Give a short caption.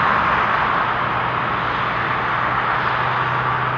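Steady roar of jet airliner engines mixed with road traffic noise.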